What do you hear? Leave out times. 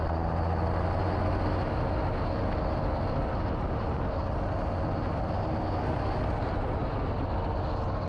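A John Deere tractor's diesel engine running under way, heard from inside the cab. It has an uneven croaking note that the owner blames on worn-out regenerated Denso injectors, made worse after the engine's power was raised.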